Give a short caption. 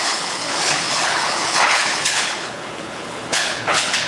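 Tire-shop workshop noise: a steady loud hiss.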